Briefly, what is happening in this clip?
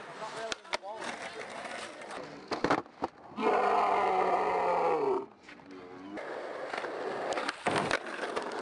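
Skateboard wheels rolling on concrete and tarmac, broken by the sharp clacks of tail pops and landings several times.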